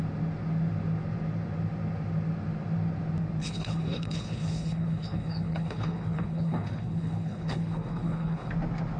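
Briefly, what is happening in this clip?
John Deere tractor's diesel engine running steadily, heard from inside the cab.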